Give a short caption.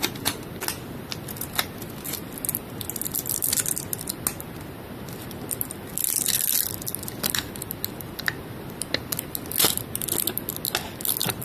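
Foil and paper packaging of a bicycle inner tube patch kit being handled and torn open: crinkling and tearing in short bursts among small sharp clicks and taps.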